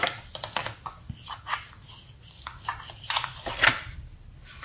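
Hands handling a black cardstock box and a bone folder: a scatter of short paper rustles and light taps, the loudest a little before four seconds in.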